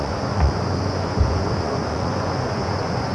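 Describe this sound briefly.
Outdoor background noise.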